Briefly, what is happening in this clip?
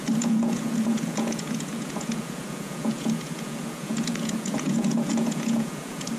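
Light, irregular clicking and tapping from hands working a wire splice with a small hand tool, over a faint intermittent hum.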